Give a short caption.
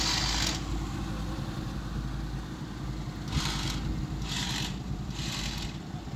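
An off-road 4x4 vehicle's engine runs with a steady deep rumble, with short bursts of rushing noise laid over it several times.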